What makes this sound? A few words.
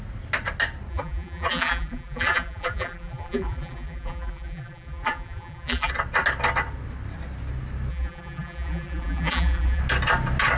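wrench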